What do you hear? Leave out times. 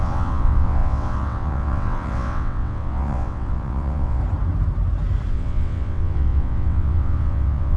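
A road vehicle on the move: a steady low rumble of engine and road noise.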